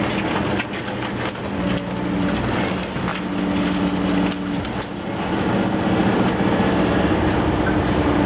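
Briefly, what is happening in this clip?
Liebherr R 950 Demolition excavator at work: its engine and hydraulics drone steadily while masonry and concrete crack and crumble under the demolition tool.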